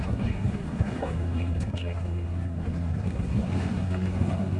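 Motorboat engine running slowly in a steady low hum as the boat is eased onto its trailer, with water and wind noise around it.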